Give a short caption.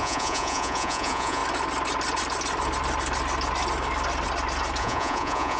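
Small electric motor of a miniature auger running steadily under load as the spiral bit bores into dry mud, with a constant whine.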